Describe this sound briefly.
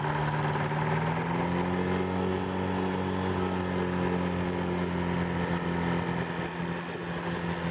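Ultralight trike's engine running steadily as it rolls over grass.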